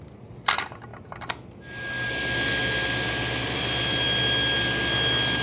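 A few sharp clacks about half a second in, then a table saw motor spinning up over a couple of seconds and running at speed with a steady whine and hum.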